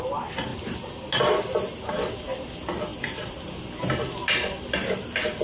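Minced garlic sizzling in hot oil in a pot while a wooden spatula stirs it. A few sharper scrapes and knocks of the spatula against the pot come about a second in and several more near the end.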